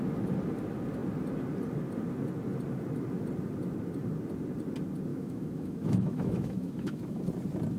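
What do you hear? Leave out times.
Car engine and road noise heard from inside the cabin while driving, a steady low rumble.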